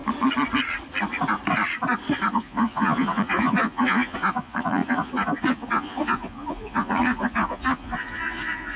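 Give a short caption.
Domestic ducks quacking continuously as a flock, with some goose-like honking mixed in, alongside the knock and scrape of a wooden stick stirring wet feed in a plastic bucket.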